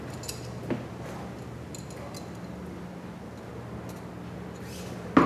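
A low steady hum with a few light clicks, then one sharp knock near the end that rings on briefly.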